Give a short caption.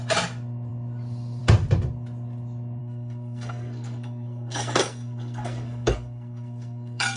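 Pots, pans and metal utensils clinking and knocking at irregular intervals, over a steady low hum.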